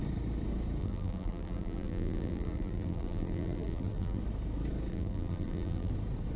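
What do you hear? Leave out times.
Motorcycle engine running steadily as the bike is ridden off-road, its revs rising and falling.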